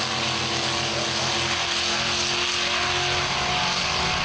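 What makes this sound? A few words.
drag race car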